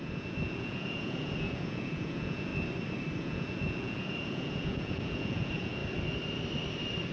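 F-35C Lightning II's F135 turbofan on approach, heard from afar: a steady low rumble under a high engine whine that wavers slightly and rises near the end, growing gently louder.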